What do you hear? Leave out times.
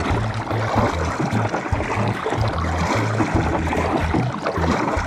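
Kayak paddle strokes: water splashing and trickling off the paddle blades as they dip and lift on alternate sides, a steady wash of water noise heard close up from the kayak.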